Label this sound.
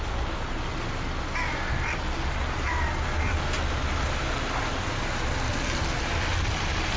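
crow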